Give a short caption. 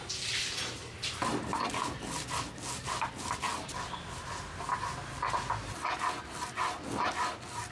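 Stone roller grinding wet cumin seeds and cardamom pods into a paste on a flat grinding stone (sil-nora).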